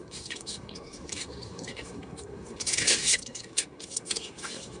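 Close-up chewing of a mouthful of chicken burrito, with wet mouth clicks and smacks throughout and a short, louder rustle about three seconds in.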